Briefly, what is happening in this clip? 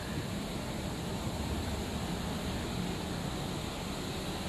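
Man-made waterfall pouring into a lake: a steady rushing of falling water.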